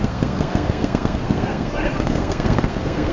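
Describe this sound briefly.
Trials motorcycle engine running at low revs, a quick, even train of firing pulses, with faint voices in the background.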